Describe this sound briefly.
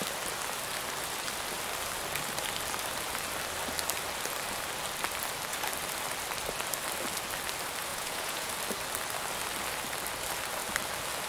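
Steady rain falling: an even hiss laced with many sharp individual drop impacts, keeping the same level throughout.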